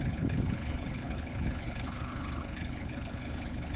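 Rough-terrain forklift's engine running steadily at low revs, a constant low hum.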